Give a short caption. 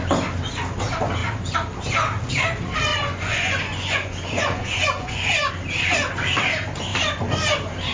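Chickens clucking and squawking in a chicken shop, many short calls one after another, with voices and frequent short knocks alongside.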